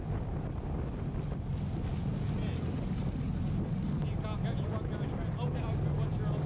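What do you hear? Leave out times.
Rigid inflatable boat running at speed: a steady engine drone under heavy wind buffeting on the microphone and rushing water.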